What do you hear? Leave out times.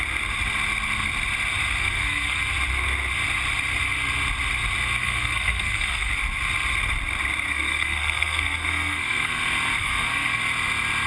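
A vehicle's engine running while under way, its pitch rising and falling as the revs change, over a steady loud rush of wind and road noise.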